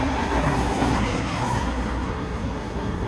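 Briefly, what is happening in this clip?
Street traffic noise.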